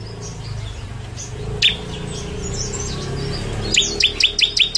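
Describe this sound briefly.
Bar-winged prinia (ciblek) singing.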